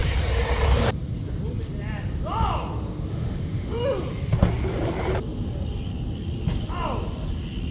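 BMX tyres rolling over packed-dirt jumps, with a few short, distant shouted calls. The rolling noise cuts off abruptly about half a second in.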